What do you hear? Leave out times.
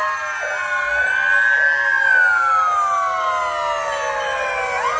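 Several emergency vehicle sirens sounding together as fire engines pass.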